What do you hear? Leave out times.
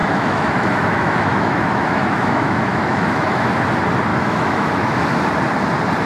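Steady noise of dense highway traffic heard from high above: a continuous, blended wash of many vehicles' engines and tyres.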